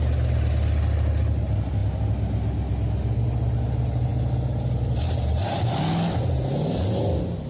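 Mud truck's engine driving through a flooded mud bog: a steady low engine note, then the engine revs up and down several times in the second half, with a rushing noise over the revs.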